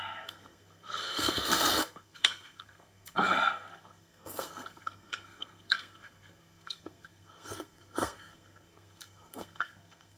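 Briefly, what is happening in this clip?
Close-up eating sounds: ramen noodles slurped in repeated short bursts, with chewing in between and small clinks of chopsticks and a metal spoon against a thin aluminium pot and lid.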